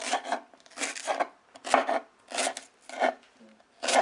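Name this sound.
tap water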